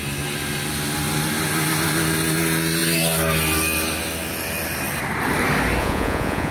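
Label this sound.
road traffic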